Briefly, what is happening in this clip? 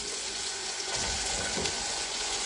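Sliced onions and bell peppers sizzling in hot oil in a frying pan, stirred with a wooden spatula.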